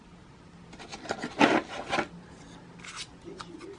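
Hands rummaging in a cardboard box with a foam insert, rubbing and scraping against the packaging. There is a cluster of scratchy scrapes about a second to two seconds in, and a shorter one near the end.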